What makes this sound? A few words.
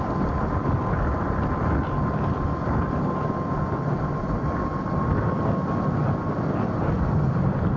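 e-scooter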